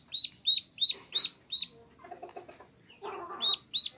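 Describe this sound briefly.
Newborn duckling peeping.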